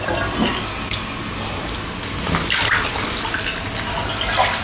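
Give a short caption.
Bathwater splashing and dripping irregularly as a clothed person shifts about in a partly filled bathtub, over a steady low hum.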